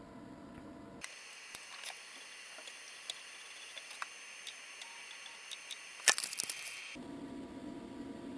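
Scattered small clicks and handling noises as PLA filament is fed by hand into a 3D printer's extruder, with one sharper click about five and a half seconds in, over a faint steady hiss.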